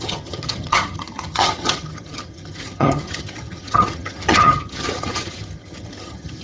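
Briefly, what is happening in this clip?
Thin clear plastic wrapping crinkling and tearing as a wooden cutting board is unwrapped by hand, in irregular bursts with a few sharper clicks.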